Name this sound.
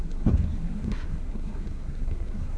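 outboard motor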